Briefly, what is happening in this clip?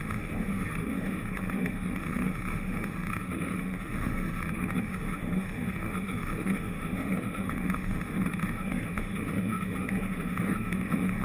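Steady drone of a moving vehicle's engine, with road and wind noise, holding even throughout.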